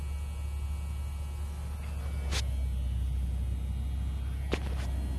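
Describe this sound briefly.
A steady low electrical-sounding hum.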